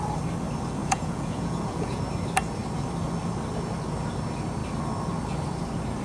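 Steady outdoor background noise with a low hum, broken by two sharp clicks about a second and a half apart.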